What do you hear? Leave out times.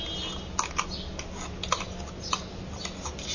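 A metal spoon clicking and scraping against a stainless steel mixer jar and bowl as thick chutney is scooped out, heard as a string of sharp irregular taps over a steady low hum.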